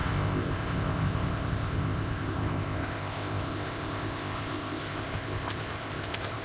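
A machine in the workshop running steadily: a low motor hum with hiss over it. A few light clicks come near the end.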